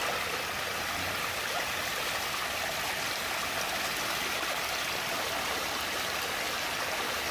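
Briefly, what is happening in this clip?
Water rushing and gurgling steadily as it swirls down a whirlpool vortex.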